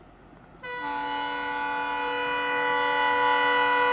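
Train locomotive's horn sounding one long blast, several tones together, starting abruptly about a second in and held steady, growing slightly louder towards the end.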